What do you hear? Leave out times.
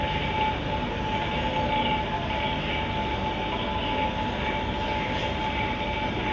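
Steady mechanical hum and rushing noise of the fish room's running equipment, with a few faint held whining tones in it.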